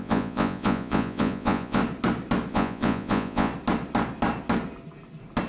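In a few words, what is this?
power hammer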